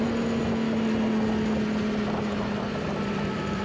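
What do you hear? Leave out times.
Yamaha R1's inline-four engine under way at a steady cruise, its pitch climbing gradually, holding.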